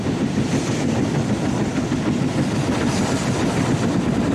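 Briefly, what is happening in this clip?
Steam locomotive working hard at the head of a passenger train, its exhaust beating in a fast, steady rhythm.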